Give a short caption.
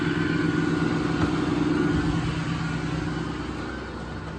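Ram 5500's 6.7 Cummins diesel idling steadily. Over it come a handful of sharp clicks and knocks from service-body compartment latches and doors being opened and shut.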